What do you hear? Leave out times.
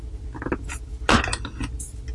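Plastic back housing of a Poco M4 5G smartphone being lifted and pried off its frame: a scatter of small clicks and ticks from the cover and catches.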